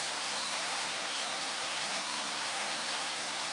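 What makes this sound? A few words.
waterfall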